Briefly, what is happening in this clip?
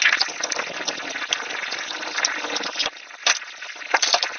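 Irregular light metallic clicks and rattles of a PC expansion card, its bracket and screws being handled inside an open computer case, as a graphics card is pulled from its PCIe slot and a dual-port Ethernet card is fitted in its place.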